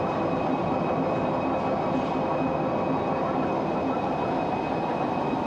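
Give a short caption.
Kataoka film slitter-rewinder running at about 200 m/min: a loud, steady mechanical noise of rollers and film winding.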